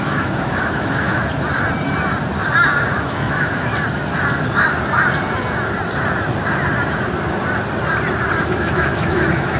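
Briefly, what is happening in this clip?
A continuous chorus of many short, overlapping animal calls, with a few louder calls standing out.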